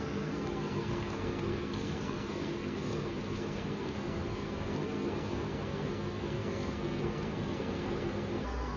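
Steady mechanical hum with several low steady tones over a noisy hiss. Near the end it changes abruptly to a deeper drone.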